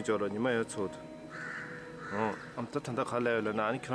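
A crow cawing outdoors, with one harsh call about one and a half seconds in, over a man talking.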